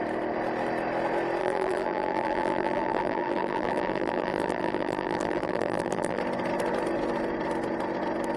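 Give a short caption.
Yamaha RS100T's 100cc single-cylinder two-stroke engine running steadily as the motorcycle is ridden.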